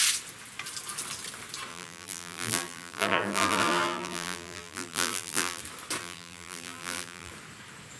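Steel Pit Barrel Cooker being handled: a brief splash as the lid is lifted, a ringing metal clang about three seconds in as the lid is set against the barrel, then a run of sharp metal knocks and rattles as the charcoal basket of briquettes is worked into the barrel.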